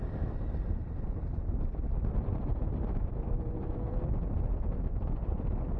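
Steady, heavy wind buffeting on the microphone of a motorcycle rider moving at road speed, a dense low rumble that covers any engine sound.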